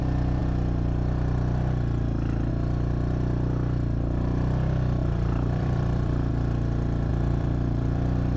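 Honda ATV engine running steadily as the quad drives along a rough dirt trail.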